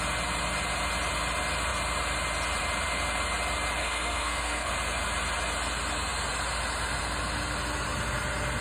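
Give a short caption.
CNC router running: a steady machine drone with a faint high whine held throughout.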